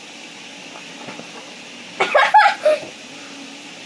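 A boy's brief high-pitched laugh in about three quick pulses, about two seconds in, through a mouthful of marshmallows.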